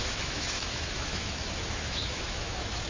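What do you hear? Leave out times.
Steady rain-like hiss of falling water, with a few short bird chirps scattered through it.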